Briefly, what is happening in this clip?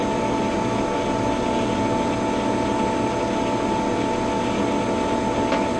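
Steady electrical hum with a constant high tone, from powered-up bench test equipment.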